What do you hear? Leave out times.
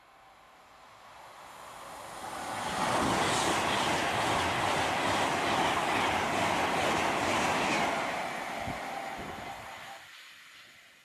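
A Class 390 Pendolino electric train passes at speed.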